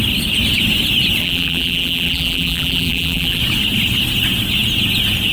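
A large flock of young broiler chicks peeping all together, a dense, unbroken chatter of high chirps over a low, steady hum.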